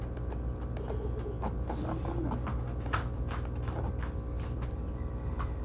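Light, scattered clicks and taps of a spoon or spatula stirring pancake batter in a plastic bowl, over a steady low hum.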